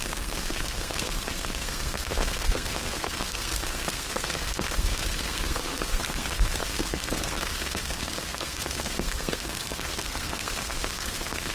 two trees, piramida - creaking trees
rain, drops on leaves and umbrella ... and few tree creaks